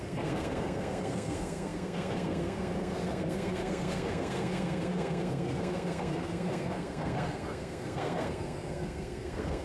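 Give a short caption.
Maroon ex-Hankyu electric train of the Nose Electric Railway running along the line, heard from inside the car. Its traction motors drone steadily.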